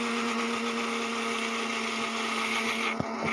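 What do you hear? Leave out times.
Electric mixer grinder (mixie) running steadily, grinding raw mango, garlic and dried red chillies into chutney in its steel jar.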